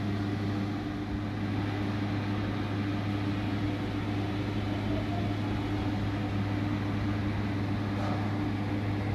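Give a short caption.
Steady mechanical hum with a low drone and a steady higher tone over a noisy hiss, of the kind a room fan or air conditioner makes.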